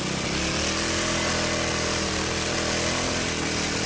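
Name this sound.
go-kart engine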